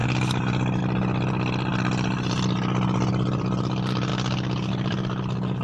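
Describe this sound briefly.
A boat engine running steadily at an even pitch, gradually growing fainter.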